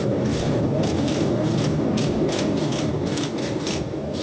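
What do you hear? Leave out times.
Ariane 5 ECA rocket climbing just after liftoff, its Vulcain 2 main engine and two solid boosters firing: a steady rumbling exhaust noise.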